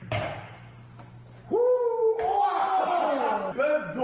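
A sharp click of pool balls colliding about a third of a second in, then from just before the two-second mark a loud, drawn-out exclamation from a man, his voice sliding in pitch.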